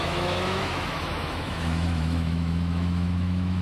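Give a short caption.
Sports-car engines accelerating and revving hard as they pull away, one car after another.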